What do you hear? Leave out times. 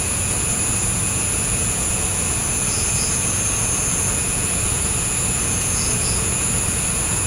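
Evening chorus of insects trilling steadily at several high pitches, over a low background rumble.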